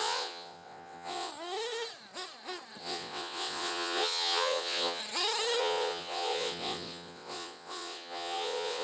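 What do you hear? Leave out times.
Small nitro engines of RC truggies revving, a high-pitched whine rising and falling rapidly with the throttle.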